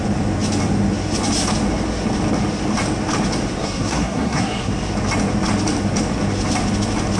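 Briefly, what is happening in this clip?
Large-format printer running while it prints, with a steady motor hum and short swishing clicks at irregular intervals as the print head sweeps and the sheet feeds through.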